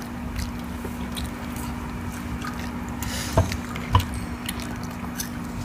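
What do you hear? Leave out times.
A drowsy child chewing slowly with food in his open mouth, giving faint, scattered mouth clicks over a steady low hum.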